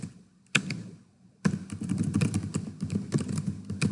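Computer keyboard typing: a single sharp click under a second in, then a quick, dense run of keystrokes from about one and a half seconds in.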